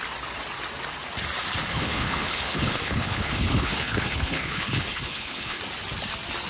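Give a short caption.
Fountain jets in a garden pond splashing down into the water, a steady rushing spray.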